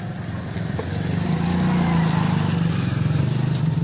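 A small motorcycle-type engine running with a steady, rapidly pulsing low drone. It grows louder about one and a half seconds in and eases off near the end.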